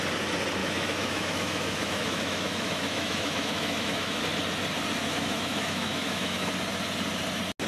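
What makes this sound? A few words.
combine harvester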